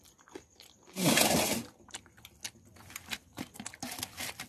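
Crisp fried fuchka (puri) shells being crushed by hand into a potato mix in a steel plate for churmur: a run of small crackling clicks, after a loud rough burst of noise about a second in.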